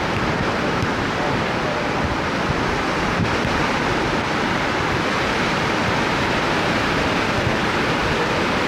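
Steady wash of ocean surf breaking on a sandy beach, with a couple of faint brief knocks about halfway through.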